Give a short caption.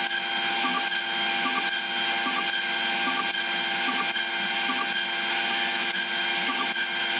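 LPKF 93s PCB milling machine drilling 0.9 mm holes in a circuit board: its spindle at about 52,000 rpm gives a steady high whine over the hum of the dust suction.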